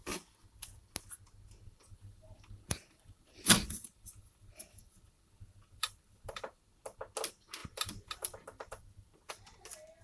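Irregular soft clicks and taps, the loudest about three and a half seconds in and a quick run of them near the end, as TV remote buttons are pressed to turn the volume up.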